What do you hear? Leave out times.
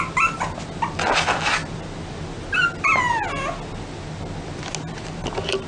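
Small white puppy whining and yipping: short high whines that fall in pitch.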